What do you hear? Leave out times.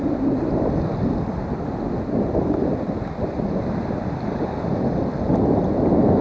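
Wind buffeting the microphone as a loud, steady rumble.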